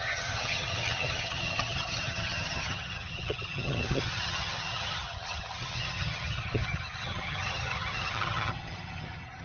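Small electric motors and gearboxes of toy RC trucks running as their wheels churn and tow through sand, a steady hiss over a low rumble with a few knocks; the higher hiss drops away near the end.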